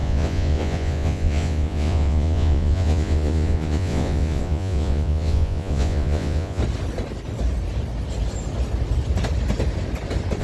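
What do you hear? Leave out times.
Empty freight wagons of a long train rolling past: a steady rumble with a continuous run of wheel clicks over the rail joints.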